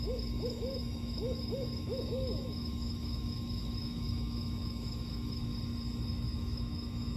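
An owl hooting: a quick run of about nine short hoots in small groups over roughly three seconds, each note rising and then falling in pitch.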